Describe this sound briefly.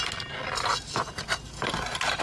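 Clinks, knocks and scrapes of a rusted metal gas water heater burner and its tube being handled on a work surface.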